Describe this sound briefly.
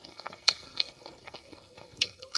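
Close-miked eating sounds: wet chewing and squelching of rice mixed with curry by hand, with about four sharp wet clicks spread through.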